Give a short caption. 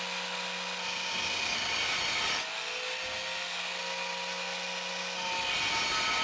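Scattered knocks and handling clatter.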